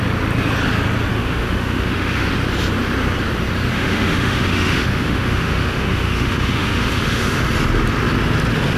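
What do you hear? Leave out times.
Steady running noise of a motorcycle ride through town traffic: engine hum and wind on the microphone, with passing vehicles, holding at an even level.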